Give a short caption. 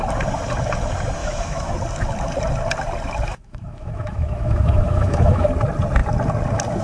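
Muffled underwater sound from a camera in its waterproof housing.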